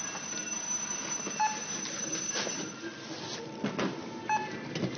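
Supermarket checkout beeping: two short single beeps, about three seconds apart, over the background noise of the till, with a couple of sharp knocks in between.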